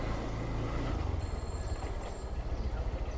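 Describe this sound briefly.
GPX Demon GR165R sport bike's 165 cc engine running steadily at low road speed, heard from the rider's seat as a continuous low rumble.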